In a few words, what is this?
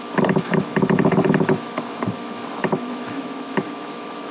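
keyboard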